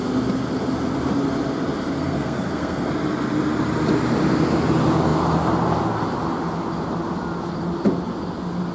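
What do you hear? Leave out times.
Fire engine's diesel engine pulling out and accelerating.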